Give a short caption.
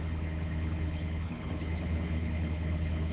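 Ford F-550 truck engine running steadily at its raised PTO idle, driving the hydraulics while the aerial bucket boom is swung.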